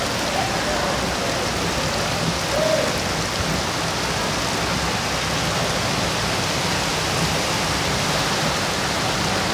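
Rain falling steadily on floodwater: an even, unbroken hiss.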